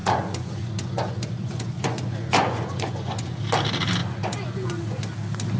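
Low, steady engine hum from a truck waiting on a dirt track, under faint voices. About five sharp clicks come at irregular intervals.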